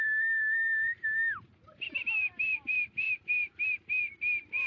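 Whistling: one long, steady note that ends in a falling glide, then a run of about ten short, evenly spaced higher notes, three or four a second.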